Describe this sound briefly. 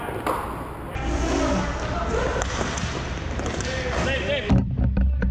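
Inline roller hockey play in a large indoor rink: repeated sharp knocks from sticks, the puck and players hitting the boards and goal, with indistinct shouts from players.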